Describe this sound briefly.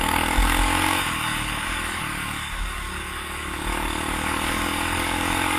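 Dirt bike engine running and changing revs as the bike rides over rough dirt, the pitch rising and falling repeatedly. Irregular low buffeting from wind on the helmet-mounted microphone runs through it.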